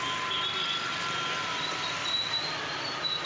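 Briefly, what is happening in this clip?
Steady background noise with faint, thin, high-pitched squealing tones that come and go.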